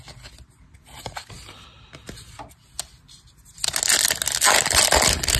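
Plastic-foil trading card pack wrapper being crinkled and torn open, loudly, starting about three and a half seconds in. Before that, only faint rustles and taps of cards being handled.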